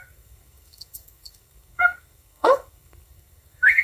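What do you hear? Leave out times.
Cockatiel chirping and whistling.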